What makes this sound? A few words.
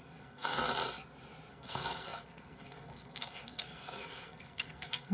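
noodle slurping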